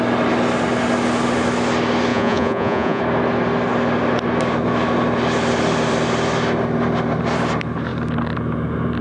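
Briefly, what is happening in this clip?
Small propeller plane's engine and propeller droning steadily, heard from inside the cabin.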